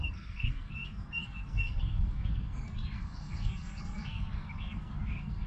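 A small songbird singing, repeating short high chirps about three a second, with a busier run of higher notes in the middle, over a low rumble.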